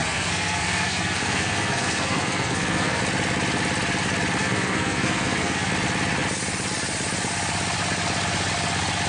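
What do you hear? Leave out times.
Dongfeng-type single-cylinder diesel engine ("dompeng") running steadily under load, driving a homemade circular saw table that is ripping through a large timber beam.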